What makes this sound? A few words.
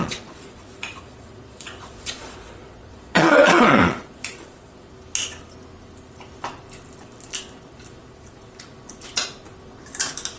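throat clearing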